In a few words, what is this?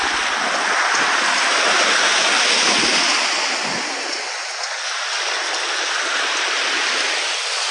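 ocean waves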